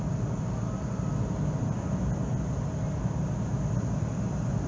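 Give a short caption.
Steady low engine rumble heard from inside a car waiting on a ferry's vehicle deck.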